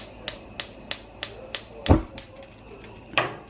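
Gas range spark igniter clicking about three times a second as the burner knob is held turned. The clicking stops with a louder thump about two seconds in, when the burner lights, and a single sharp knock follows near the end.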